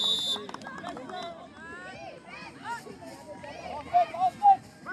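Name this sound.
whistle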